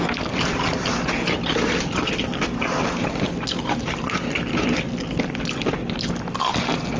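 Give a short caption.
Close-miked biting, crunching and chewing of crispy fried chicken, with a dense run of sharp irregular crackles and a few louder crunches.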